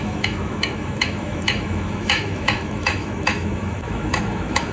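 Knife blade clicking against a glass baking dish while slicing through baked karantika: a run of faint, sharp clicks, about two to three a second and unevenly spaced.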